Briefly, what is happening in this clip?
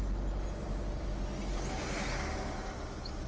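Car driving, heard from inside the cabin: steady low engine and road rumble.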